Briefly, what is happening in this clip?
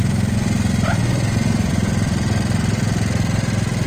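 John Deere 110 garden tractor's single-cylinder engine running steadily while the tractor is driven.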